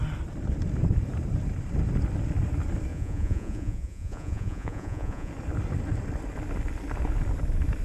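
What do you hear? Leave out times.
Wind rushing over the microphone and the tyres of a hardtail mountain bike rumbling over a dirt trail on a fast downhill, a steady low rumble with a few brief lulls.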